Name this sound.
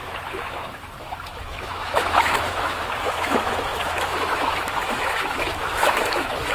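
waves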